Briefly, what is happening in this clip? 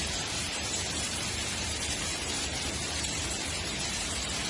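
Steady rain falling, an even, constant hiss.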